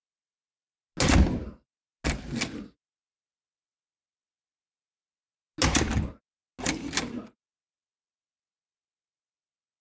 Sound effects > Objects / House appliances
DOORWood-Samsung Galaxy Smartphone, CU 8 Lite VistaGrande SDL, Open, Close Nicholas Judy TDC
An 8 Lite VistaGrande SDL door opening and closing. Recorded at The Home Depot.
close, door, foley, open, Phone-recording